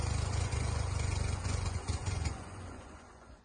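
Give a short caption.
A Fiat 500R's small air-cooled two-cylinder engine (the Fiat 126 unit) is cranked and catches.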